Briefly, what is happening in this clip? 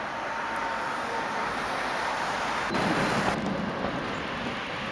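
Tatra trams running at close range, with electric traction motors whining and wheels rumbling on the rails.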